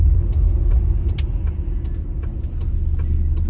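Road and engine noise inside a moving vehicle's cabin, a steady low rumble, with a turn-signal clicker ticking evenly about two or three times a second.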